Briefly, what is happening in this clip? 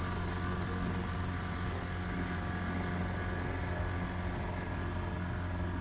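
Boat's outboard motor running at a steady speed, a constant drone, with water rushing along the hull as the boat moves.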